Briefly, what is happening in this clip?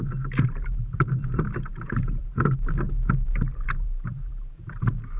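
Small open fishing boat on choppy water.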